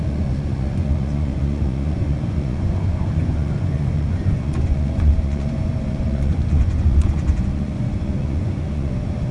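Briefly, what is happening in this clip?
Car road noise heard from inside the cabin: a steady low rumble of tyres and engine while driving along a street.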